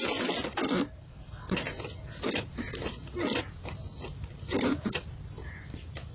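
Motor-driven sewing machine stitching fast, its needle striking in a rapid, even beat, then stopping about half a second in. Short rustles and clicks of the cloth being shifted and straightened under the presser foot follow.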